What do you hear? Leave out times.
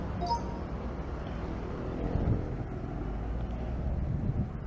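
Indistinct voices over steady low background noise.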